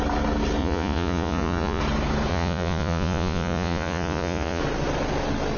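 Helicopter flying low overhead: the rotor and turbine engines make a steady drone with a few low humming tones.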